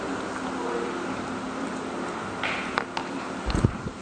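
Steady background hum of the room, like ventilation running, with a short scrape, a few light clicks and a dull thump near the end.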